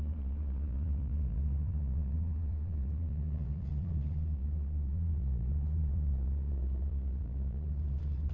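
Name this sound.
engine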